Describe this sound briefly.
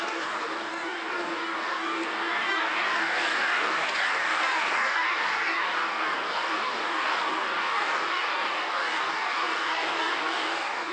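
Steady rushing noise of a bicycle ride.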